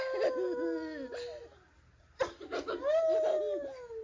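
A woman laughing hard in two long, high, drawn-out bursts. The second burst slides slowly down in pitch.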